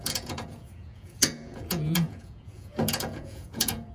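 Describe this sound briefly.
Socket ratchet clicking in quick runs as a rusty, penetrant-soaked bumper-bracket bolt is turned loose, with metal-on-metal clinks from the tool and bracket.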